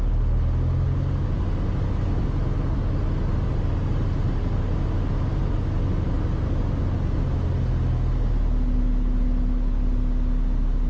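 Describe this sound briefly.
Socata TB9 Tampico's four-cylinder Lycoming engine and propeller running at low power, heard from inside the cockpit through touchdown and the landing roll.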